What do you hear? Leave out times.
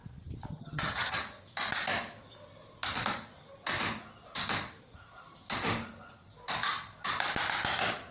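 Hammer striking a wood chisel, cutting a shallow mortise into a wooden door jamb.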